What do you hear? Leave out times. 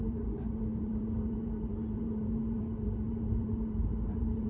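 Cabin noise inside a Boeing 737 MAX 8 taxiing, its CFM LEAP-1B engines at idle: a steady low drone with a constant hum.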